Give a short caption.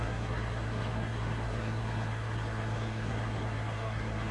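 An engine running steadily: a constant low hum with a fainter higher tone above it that wavers slightly in pitch.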